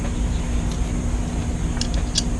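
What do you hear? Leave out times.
Small metal clicks and rattles of a mortise lock body and its hardware being handled and fitted into a steel gate.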